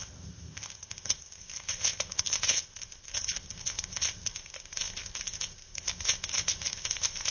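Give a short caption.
Snakeskin nail-art transfer foil crinkling and rustling in many irregular little crackles as fingers press and rub it onto a fingernail.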